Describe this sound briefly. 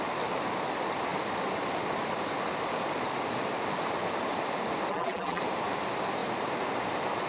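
Fast-flowing river rushing over rocks: a steady, even rush of water that does not change.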